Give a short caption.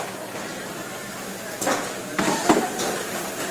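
Busy factory assembly floor.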